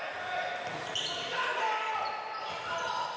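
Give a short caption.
Basketball dribbling and sneaker footfalls on a hardwood gym floor under indistinct shouts and chatter from players and the bench, all echoing in a large hall.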